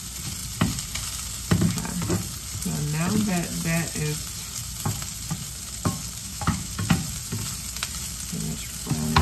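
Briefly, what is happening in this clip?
Sliced sausage sizzling in a hot nonstick skillet, frying in its own fat with no oil added, with a spatula stirring and scraping the pieces. A few louder knocks and clatters stand out.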